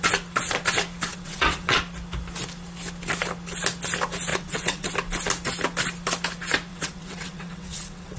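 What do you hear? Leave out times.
A deck of tarot cards being shuffled by hand.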